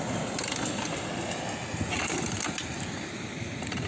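Honda CRF450R's single-cylinder four-stroke being kick-started without firing: one hard kick about two seconds in with a metallic clank, followed by two lighter clicks. The engine does not catch; it is a bike that will not start.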